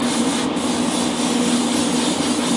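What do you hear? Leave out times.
Airbrush spraying silver paint onto a diecast car body: a continuous hiss of air and paint, dropping out briefly a few times where the trigger is eased off, over a steady low hum.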